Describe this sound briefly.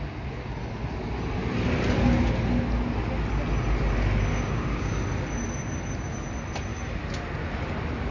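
Street traffic.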